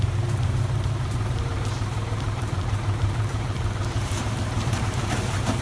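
Steady rush of river water flowing and splashing around a Poncelet waterwheel turning in the current, with a strong low rumble underneath.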